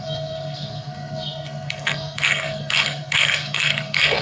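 Short dry rasps, about eight of them from around two seconds in, as a 3D-printed plastic nut is turned along a printed plastic bolt's threads.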